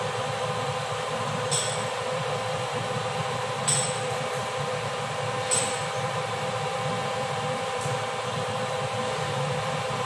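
Steady machine hum with a steady tone running through it, and three short clicks about two seconds apart in the first half.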